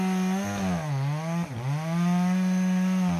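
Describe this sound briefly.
ECHO CS-620P two-stroke chainsaw running at high revs and cutting wood, its pitch dipping briefly now and then.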